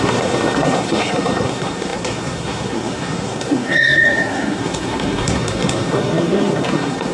Užpaliai, Lithuania, inside of old farm
Grand wind play inside of old farm building